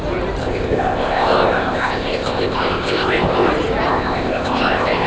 Aarau, Walk, Evening before Maienzug, Schweiz - Vorabend1
A short walk through Milchgasse, Rathausgasse to Kirchplatz, where canons are going to be prepared. Note the quite different sound compared to earlier walks.